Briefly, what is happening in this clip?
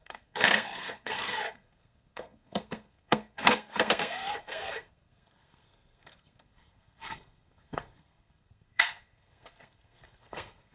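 Cordless drill backing out 8 mm bolts in three short runs, its motor speed wavering, with small clicks and knocks of handling in between.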